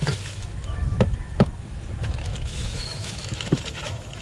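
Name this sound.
dog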